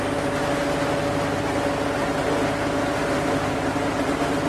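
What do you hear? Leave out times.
A river boat's engine running steadily with a constant drone, over the rushing hiss of water churned up by the hull and wake.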